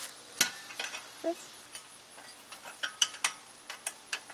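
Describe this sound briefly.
Metal gazebo roof rafters and hub bracket clicking and knocking against each other as the rafters are fitted into the hub by hand.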